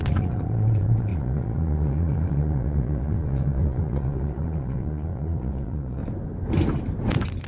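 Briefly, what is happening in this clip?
Car driving along a town street, heard from inside the cabin: a steady low rumble of engine and road noise, with occasional short clicks and knocks.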